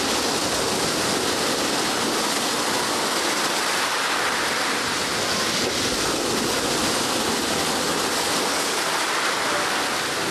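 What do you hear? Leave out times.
Sea surf.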